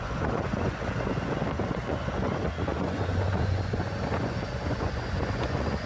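Cummins QSB 6.7 six-cylinder turbo-diesel of a 9 m speedboat running under way at speed, a steady loud drone mixed with water rush and wind on the microphone. The engine is working against a propeller that the owner judges too heavy, so it cannot reach its full revs.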